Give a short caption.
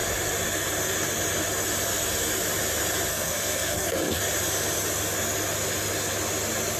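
Steady background hiss with scattered handling noises from work on a cordless vacuum's plastic floor nozzle.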